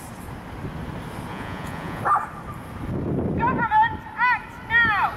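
Animal calls over a steady outdoor rumble: one short high call, then a quick run of four or five high, rising-and-falling calls.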